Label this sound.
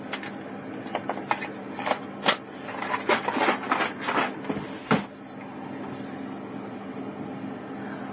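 screwdriver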